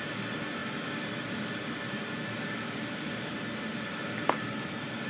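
Steady workshop hiss, with a few faint metal ticks and one sharp click about four and a half seconds in, as a small ratchet and bit work a screw on a BMW transfer case actuator housing.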